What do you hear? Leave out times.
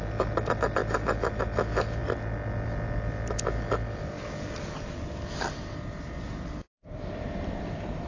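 Steady low rumbling of wind and water noise on a fishing kayak.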